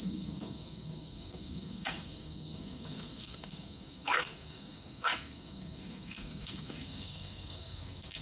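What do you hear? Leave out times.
Sharp cracks of a knife blade striking green bamboo as it is cut and split.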